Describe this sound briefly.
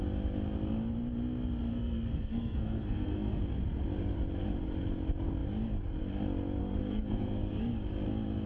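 Husqvarna FE 250 enduro motorcycle's single-cylinder four-stroke engine running under way on a dirt trail, picked up from the rider's helmet. The engine note rises and falls with the throttle throughout.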